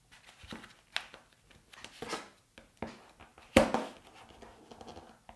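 Paper being folded and creased by hand: several short rustles and scrapes as the sheet is turned and pressed flat, with one sharper knock about two-thirds of the way through.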